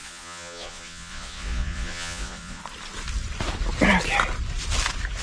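Footsteps and rustling through long moorland grass, with wind rumbling on the microphone and growing louder from about one and a half seconds in. A short vocal sound comes just past the middle.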